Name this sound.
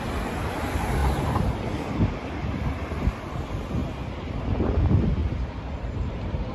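wind noise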